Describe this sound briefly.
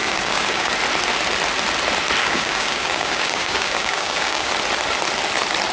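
Steady rain pattering, with many small scattered drop ticks.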